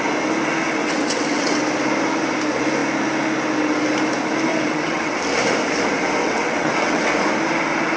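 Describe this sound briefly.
A Hyundai 160 excavator's diesel engine running steadily with a constant hum while its Ponsse harvester head works the trees.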